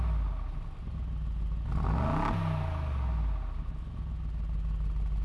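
Mercedes-AMG G63's twin-turbo V8 through a Brabus exhaust, blipped from idle. One rev is falling away as the sound begins, another rises and falls back about two seconds in, and a third starts to climb at the end.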